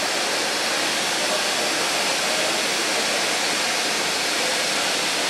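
Steady hiss of steam from a steam locomotive standing in the platform before departure, even and unbroken with no chuffing. Faint voices sit underneath.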